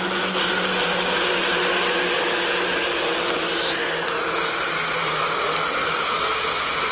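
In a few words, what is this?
vehicle engine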